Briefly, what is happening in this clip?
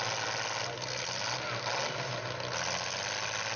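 Engines of several small demolition-derby pickup trucks running and revving in the mud pit, their pitch rising and falling again and again.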